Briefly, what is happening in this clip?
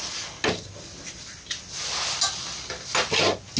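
Plastic battery pack and charger of a cordless tool being handled: clicked apart, knocked and set down on a steel workbench, with soft rustling between the knocks.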